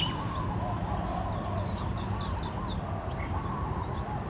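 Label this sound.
bird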